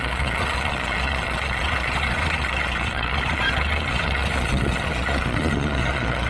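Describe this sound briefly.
Fiat crawler tractor's engine running steadily at low revs as the tractor creeps along on its tracks.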